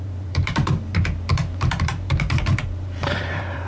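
Typing on a computer keyboard: a quick run of keystrokes starting about half a second in and lasting a little over two seconds.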